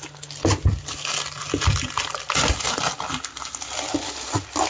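Plastic shrink wrap crinkling as it is torn and peeled off a trading card box, in irregular crackles with a few sharper snaps.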